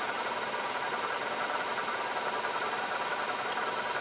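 Myford Super 7 lathe running steadily, a continuous even whir with faint steady high tones and no knocks.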